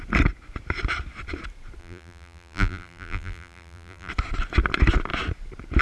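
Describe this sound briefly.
Footsteps crunching through dry grass and brush, with twigs and leaves scraping against a body-worn camera.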